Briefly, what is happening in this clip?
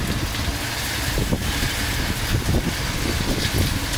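Strong wind buffeting the microphone in a heavy, uneven rumble, over a steady hiss of heavy rain.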